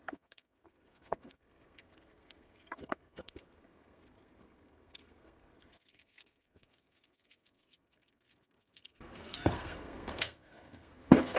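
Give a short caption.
Steel tool parts clinking and knocking as they are handled and fitted together: a threaded rod, a sledge-hammer head and locking pliers. Scattered light clicks.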